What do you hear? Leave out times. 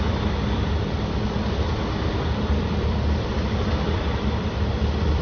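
Semi-truck diesel engine idling.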